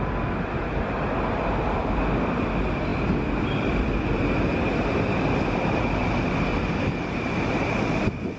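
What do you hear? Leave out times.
Long Island Rail Road Kawasaki M9 electric train running into the station: a steady rumble of wheels on rail.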